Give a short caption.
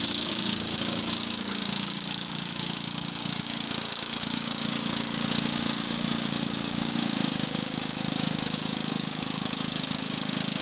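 A 1979 Toro lawn mower's engine running steadily just after starting.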